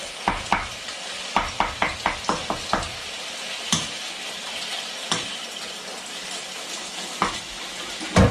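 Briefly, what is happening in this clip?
Mince frying in a frying pan with a steady sizzle.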